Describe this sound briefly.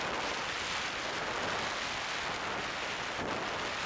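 Wind rushing over the microphone of the action camera on an FPV model plane in flight.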